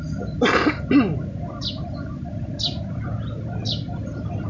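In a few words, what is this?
bird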